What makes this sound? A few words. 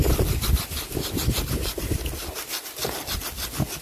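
scratching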